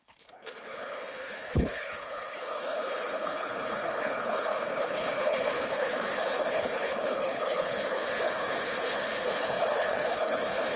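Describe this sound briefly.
Electric hair dryer running steadily, blowing wet acrylic paint across a canvas to fan it out in a Dutch pour.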